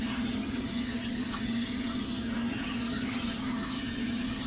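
Hot air rework station blowing hot air: a steady rush of air with a constant hum.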